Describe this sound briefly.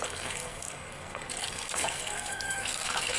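Peeled garlic cloves and shallots dropped into a glass blender jar: scattered light taps and clicks against the glass, over a faint steady hum.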